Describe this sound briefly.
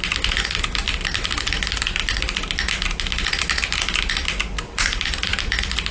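Continuous typing on a Thera 75 mechanical keyboard built plateless, with Rebult Harimau switches, PBT keycaps, and PCB and case foam: a dense, steady run of keystrokes with a few brief pauses.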